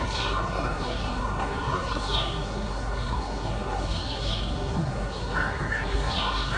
Berlin Bürknerstr., backyard window - flute excercises
someone excercises flute. warm spring evening.
Berlin, Germany, 7 June 2010, 19:30